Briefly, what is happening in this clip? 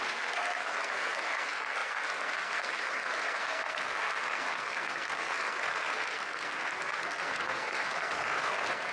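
Concert audience applauding steadily and at length, with a few voices calling out from the crowd.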